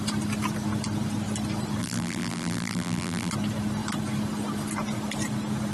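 Steady low electrical hum under scattered small, irregular clicks and taps from a hand pressing and smoothing paper onto a journal page.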